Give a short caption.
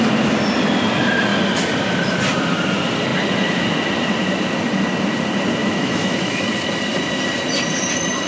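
TTC Toronto Rocket subway train running and braking into a station, heard from inside the car: a steady rumble of wheels on rail that eases as it slows.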